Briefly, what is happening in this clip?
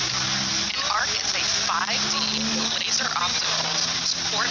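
Indistinct voices talking over a steady rushing background noise.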